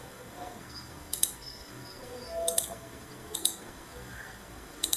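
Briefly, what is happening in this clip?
Computer mouse button clicking.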